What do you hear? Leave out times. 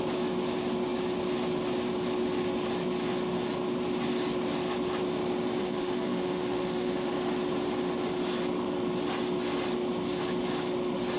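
Airbrush spraying paint: a steady hiss of air and paint over a steady hum.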